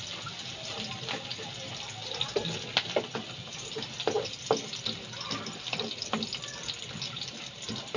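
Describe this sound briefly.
Squid with onion and garlic sizzling in a hot wok, a steady hiss that eases slightly, with the spatula scraping and knocking against the metal pan now and then.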